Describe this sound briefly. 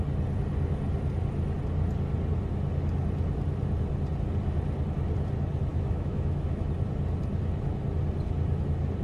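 Cab interior of a Mercedes Actros lorry cruising at a steady motorway speed: a constant low drone of diesel engine and road noise.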